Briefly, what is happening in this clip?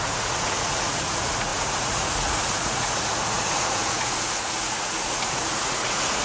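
Muddy water spraying and sloshing against the underbody and wheel arches of a 4x4 driving through a flooded dirt track, heard from inside the cab as a steady rush, with the vehicle's engine humming low underneath.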